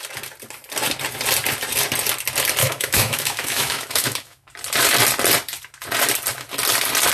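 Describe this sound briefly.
Plastic bag of frozen California-blend vegetables crinkling as it is cut open with scissors and handled, in irregular bursts with a few short pauses.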